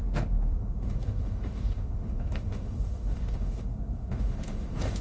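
A car driving, heard from inside the cabin: a steady low rumble of engine and road noise, with a few short clicks or creaks about half a second in and near the end.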